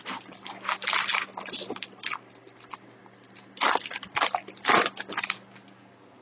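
Foil trading-card pack wrapper crinkling and tearing as it is opened by hand and the cards are pulled out. There are two bouts of rustling, about half a second in and again about three and a half seconds in.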